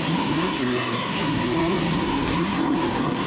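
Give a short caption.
Reciprocating saw running and cutting through the subfloor along the base of a wall, a loud steady motor buzz.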